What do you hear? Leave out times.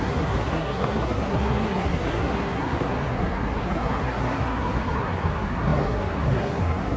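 City street traffic with electric trams running on the street tracks: a steady rush of road noise with a faint motor whine that rises and falls.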